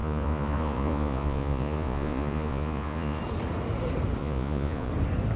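Steady din of busy city surroundings: traffic noise.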